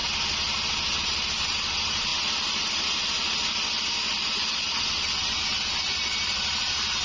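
Band sawmill running steadily, its blade sawing lengthwise through a wadang (bayur) wood board, a dense hiss of cutting over the machine's low, even hum.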